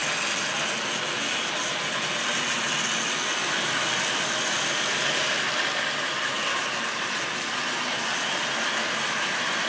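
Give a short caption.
Model railway train running round the layout: a steady mechanical whirr and rattle of the locomotive's motor and the wagons rolling on the track.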